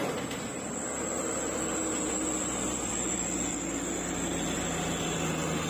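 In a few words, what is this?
truck engine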